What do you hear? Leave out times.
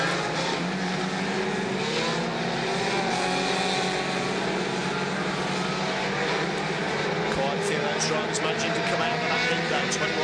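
Several banger racing cars' engines revving together, their pitches rising and falling as the pack jostles round the shale oval, with a few brief sharp clicks among them.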